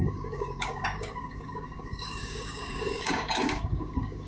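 JCB backhoe loader at work: its diesel engine runs steadily under a loud thud as the bucket's load drops into a tractor trailer at the start, followed by metallic clanks of the arm and bucket. A loud scrape about three and a half seconds in as the bucket digs into the earth.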